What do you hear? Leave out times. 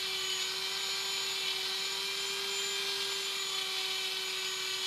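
Dremel rotary tool running at a steady high speed with an unchanging whine, its bit grinding away a clear plastic part.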